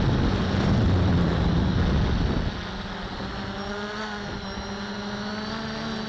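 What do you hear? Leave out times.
Q450 quadcopter's brushless motors and propellers humming steadily, as heard from the camera on board, the pitch wavering up and down as the throttle changes.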